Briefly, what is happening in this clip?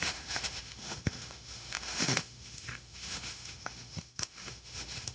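Small scissors snipping through the stitching along a handbag's zipper tape, a series of sharp, crunchy cuts spaced irregularly. The stitches are being cut to free the worn-out lining.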